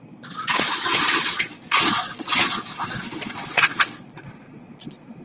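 Wire bingo cage being spun by hand, its numbered balls rattling and clattering inside. It turns for about four seconds with a short break partway through, to draw a number.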